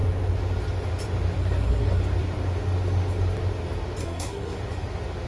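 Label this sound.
rumble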